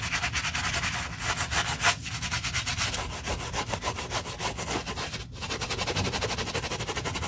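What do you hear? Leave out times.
Stiff-bristled wooden shoe brush scrubbing a soap-lathered fabric sneaker upper in quick, continuous back-and-forth strokes: a dense scratchy rasp.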